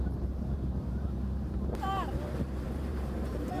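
Passenger boat's engine running with a steady low drone, with wind on the microphone.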